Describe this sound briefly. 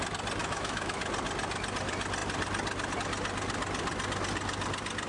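International Harvester TD-20 crawler dozer's diesel engine running steadily as the machine drives under its own power on its rebuilt clutch.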